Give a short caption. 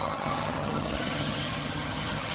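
The twin CFM56 turbofans of an Airbus A320 spooling up to takeoff power.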